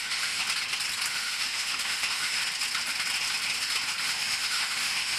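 Heavy hail pelting down on a garden, a dense steady clatter of countless small ice pellets striking the ground and leaves.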